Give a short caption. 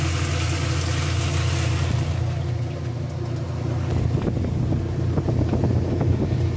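Top-loading washing machine spinning its basket, the motor giving a steady low hum.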